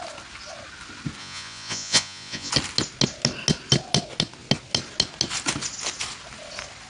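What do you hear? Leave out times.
A machete knocking on bamboo.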